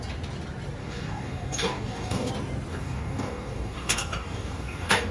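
Sheet-metal charcoal stoves being handled: four short metallic clanks and knocks as lids and parts are lifted and set down, the loudest two near the end, over a low steady rumble of street traffic.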